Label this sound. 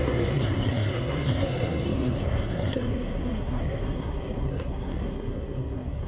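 truck engine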